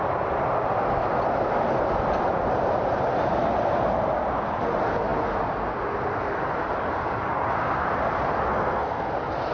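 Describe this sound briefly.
Busy motorway traffic of lorries and cars passing.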